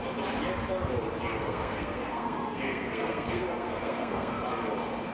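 A 700 series Shinkansen train running as it pulls out over the station tracks, with a steady hum under it and people's voices over it.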